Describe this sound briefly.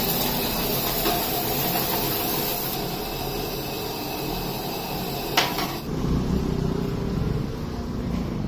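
Puris deep-frying in a wok of hot oil.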